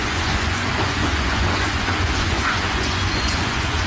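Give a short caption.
Heavy rain pouring down steadily, with scattered faint taps of drops landing close by.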